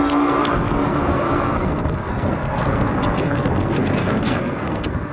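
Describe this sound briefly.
Wind buffeting the microphone on a moving Sondors electric fat bike.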